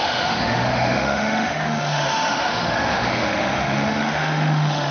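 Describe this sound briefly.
Diesel engine of a fully loaded ten-wheel Tata truck, heard from inside the cab as it labours along a rough dirt track.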